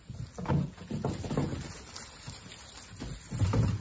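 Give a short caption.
Golden retriever puppies playing and tumbling on a bed of hay.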